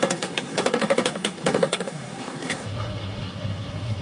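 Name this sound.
knife chopping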